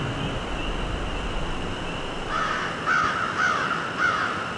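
A bird calling outdoors: one short call at the start, then a quick run of about six short calls starting about two and a half seconds in.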